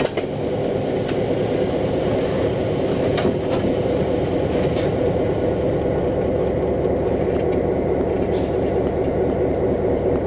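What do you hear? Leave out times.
EMD SW9 switcher locomotive's two-stroke diesel engine running steadily as the locomotive rolls along the track, heard from down beside the wheels.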